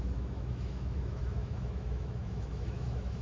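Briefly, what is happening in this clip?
Steady low mechanical hum and rumble that does not change, with several constant low tones.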